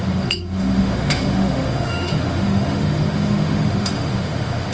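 Metal spoon and fork clinking against a ceramic plate while scooping food: several sharp clinks with a brief ring, the loudest about half a second in and a quick pair near the end.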